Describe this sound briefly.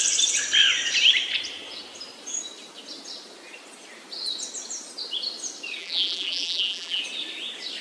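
Birds chirping and singing in long runs of quick, high, sweeping notes, with short gaps between, over a faint steady hiss.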